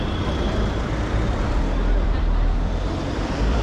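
City street traffic noise: vehicles running past with a steady low rumble, and voices of passers-by mixed in.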